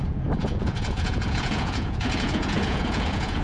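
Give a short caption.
Wooden race carts rolling fast on a paved road: a continuous loud rumble of the wheels with fine clattering and rattling.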